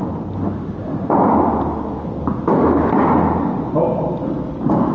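Tennis rally: about five tennis-ball impacts off rackets and the court, each followed by the echo of a large indoor hall, the sharpest and loudest about three seconds in.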